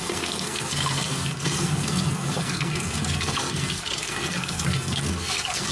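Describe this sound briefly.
Kitchen tap running into a stainless steel bowl in the sink while hands swish and rinse butterbur buds in the water.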